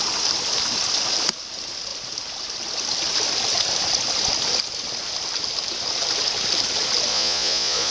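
Mountain stream running over rocks: a steady rushing hiss of water. The level drops suddenly about a second in and again about halfway through.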